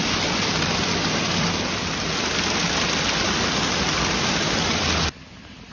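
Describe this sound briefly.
Water pouring over small concrete weirs in a creek.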